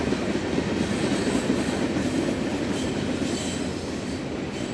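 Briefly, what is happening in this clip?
Freight train cars rolling past: a steady rumble of steel wheels on rail, with clickety-clack over the rail joints and faint wheel squeal on the curve.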